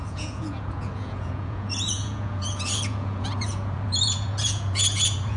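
Rainbow lorikeets screeching: several short, high calls scattered through, most of them in the second half, over a steady low hum.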